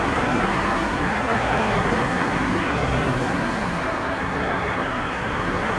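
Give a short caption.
Steady rushing noise of strong storm wind with a distant drone of traffic and jet engines; faint low hums come and go, and the level stays even.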